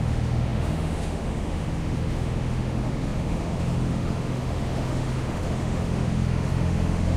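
Steady low engine hum of street traffic, with a vehicle running close by.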